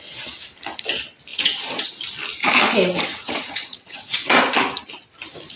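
Pringles potato crisps crunching as they are bitten and chewed: a few short, crackly crunches, the loudest about four seconds in. A brief murmur of a voice comes about two and a half seconds in.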